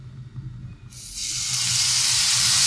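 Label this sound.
sizzling batter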